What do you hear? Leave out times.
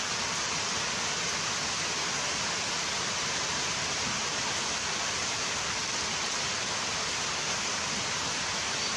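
Steady, even rushing noise of running water, with no breaks or changes in level.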